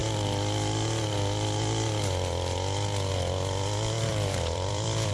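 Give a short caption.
Gas-powered string trimmer running as it cuts through ferns and weeds, its engine speed wavering up and down with the cutting and easing off briefly a few times.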